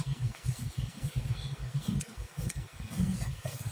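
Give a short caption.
Low, uneven rumble of wind buffeting the microphone, with a few faint soft rustles as fingers mix chilli powder and salt on a metal plate.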